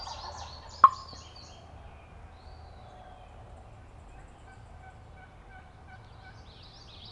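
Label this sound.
turkey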